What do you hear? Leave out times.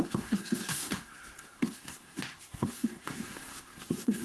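Wooden rolling pin rolling out and knocking against a table as small rounds of layered dough are rolled thin, giving irregular taps and clunks with soft handling noise between them.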